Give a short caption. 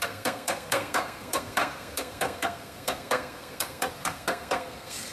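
Hand hammer striking the edge of an aluminium Land Rover Defender body panel held on a jig.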